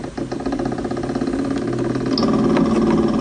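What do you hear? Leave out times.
Wind-up Victrola phonograph running with the record spinning: a faint steady whir that grows louder.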